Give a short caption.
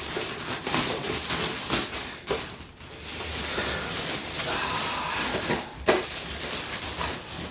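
Clear plastic wrapping crinkling and rustling in irregular spells as it is handled and pulled off a robot vacuum cleaner.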